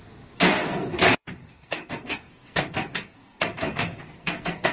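Locker vending machine's electric locks releasing one by one during a whole-machine test. A louder clack comes about a second in, then a rapid run of sharp clicks, about four a second, as the locker doors unlatch in turn.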